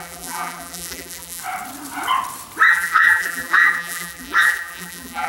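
Dog barking in a series of short barks, louder and closer together from about two and a half seconds in.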